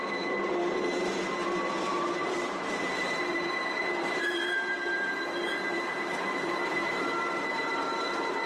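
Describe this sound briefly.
Box cars of a freight work train rolling past close by. Their steel wheels squeal, with several thin high tones that come and go over the rumble of the cars.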